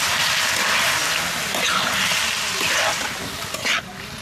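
Chicken curry sizzling in a hot aluminium kadai, with water freshly added to the oil. A spatula stirs it, scraping and knocking against the pan about four times. The sizzle fades near the end.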